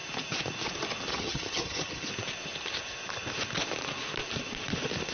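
Sheet of paper being folded and creased by hands close to the microphone: irregular rustling and crinkling, with a few sharper clicks in the second half.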